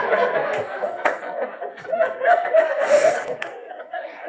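A congregation laughing and chuckling together, dying down near the end.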